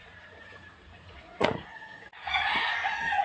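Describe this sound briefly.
Roosters crowing.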